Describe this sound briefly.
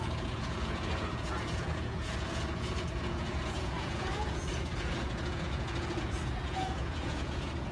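Open-air park tram running steadily along, a constant low engine hum and road rumble, with faint passenger voices now and then.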